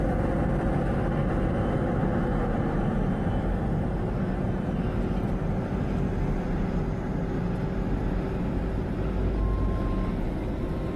Road Works - Malvern Wells, Worcestershire, UK
Men and machines resurfacing the road. Recorded with a Sound devices Mix Pre 6 II and 2 Sennheiser MKH 8020s